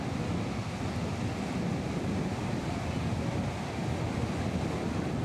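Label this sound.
wind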